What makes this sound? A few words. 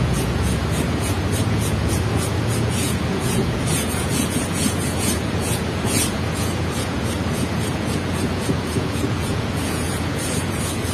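dye applicator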